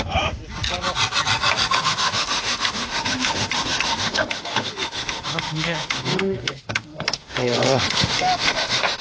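Hand saw cutting through a thick green bamboo pole in quick back-and-forth strokes, with a short pause about six and a half seconds in before the sawing resumes.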